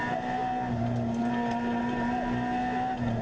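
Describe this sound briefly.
Peugeot 206 GTi rally car's four-cylinder engine heard from inside the cockpit at speed on a stage.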